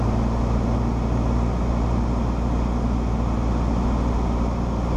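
Cessna 172SP's four-cylinder Lycoming engine and propeller droning steadily, heard from inside the cockpit, with a constant rush of air over it.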